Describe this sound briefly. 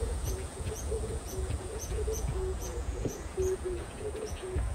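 Cicadas droning in a steady, high-pitched chorus.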